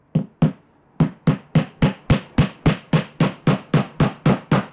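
Hammer driving a nail into a thin wooden strip: two blows, then after a short pause a steady run of about three to four blows a second.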